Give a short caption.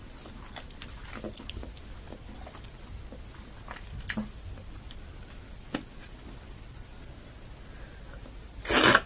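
Close-up eating sounds of fufu with banga soup and tilapia eaten by hand: chewing with soft, wet mouth clicks.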